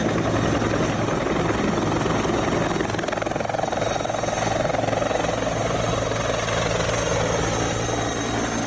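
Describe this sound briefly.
Firefighting helicopter's turbine engine and rotor running loud and steady while it hovers low over the water, filling its tank through a hanging snorkel hose.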